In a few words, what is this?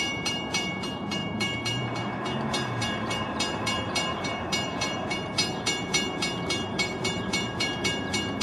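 crossing bell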